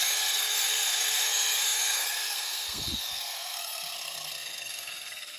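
Old Craftsman corded electric drill, drawing about 3 amps, switched on and running at speed with a high whine. A little over one and a half seconds in, the whine falls in pitch and the drill winds down, fading away, with a short thump about two and a half seconds in.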